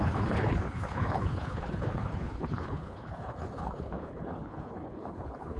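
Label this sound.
truck engine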